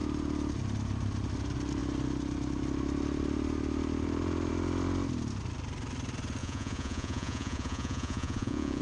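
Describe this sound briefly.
Suzuki DR-Z400 single-cylinder four-stroke engine running under way on a dirt road. Its pitch rises and falls several times as the throttle opens and closes, over a steady rush of wind.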